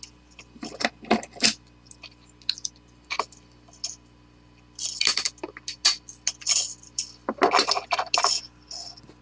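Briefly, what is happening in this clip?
Scattered small clicks, taps and light rattles of hands handling fine tinned wire and a plastic wire spool against a steel bench block, in several short bursts, over a faint low hum.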